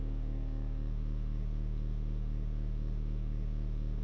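Car-audio subwoofer system playing a sustained deep bass test tone (an SPL 'burp') at full power, registering 153.1 dB on the SPL meter. The tone holds steady, then cuts off suddenly near the end.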